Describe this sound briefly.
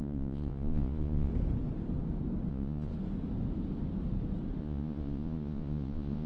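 Car driving: a steady low rumble of engine and road noise, its pitch shifting slightly with speed, with a few light clicks.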